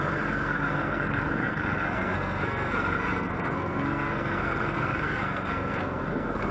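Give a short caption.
Small gas engine of a homemade tracked motor-dog running steadily while towing a sled through snow.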